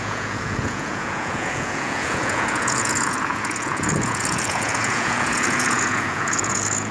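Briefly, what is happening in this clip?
Riding a bicycle along a city street in traffic: steady road noise and a low hum, with noise that swells and fades a few times as vehicles pass, and scattered short rattles and knocks.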